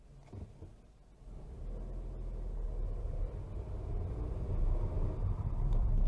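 A car driving, heard as a low engine and road rumble that comes in about one and a half seconds in and grows louder.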